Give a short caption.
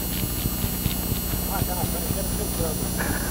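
A steady low hum carries scattered light, irregular clicks and faint talk.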